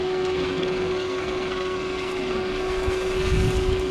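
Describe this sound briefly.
Corded electric garden shredder running with a steady motor whine while branches are fed in and chipped, the chipping heard as a grinding crackle.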